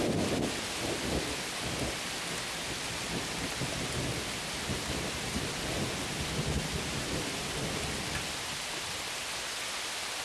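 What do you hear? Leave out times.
Steady rain falling throughout.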